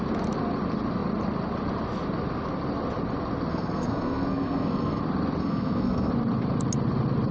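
Bus engines idling and vehicles moving around a bus terminal: a steady low rumble that grows louder toward the end as a motorcycle approaches, with a few sharp clicks.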